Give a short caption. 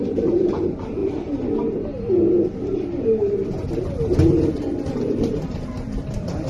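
Fantail pigeons cooing, many calls overlapping in a continuous low burble, with a few faint clicks.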